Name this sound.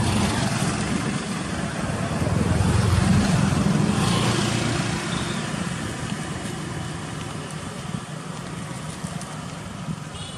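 vehicle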